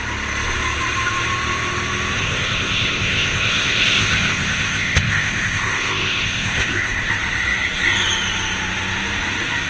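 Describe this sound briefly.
Go-kart heard from on board, its motor's pitch rising several times as it accelerates out of corners, over steady tyre and wind noise.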